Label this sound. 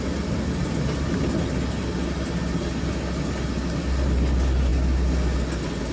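vehicle interior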